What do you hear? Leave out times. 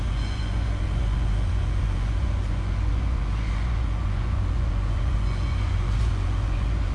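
Z-class tram running, heard from inside the cabin.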